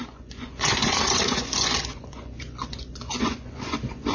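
Crunching and chewing Doritos 3D Crunch chili cheese nacho chips in the mouth. A loud crunchy bite starts about a second in and lasts about a second, followed by quieter chewing crackles.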